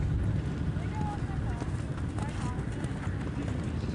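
Hoofbeats of horses trotting on soft sand arena footing, with voices in the background.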